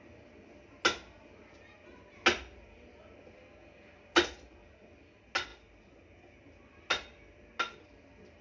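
Mallet striking a steel chisel to cut a wooden sculpture: six sharp blows at uneven intervals of one to two seconds, each with a brief metallic ring.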